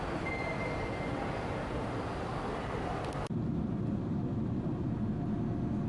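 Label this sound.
subway train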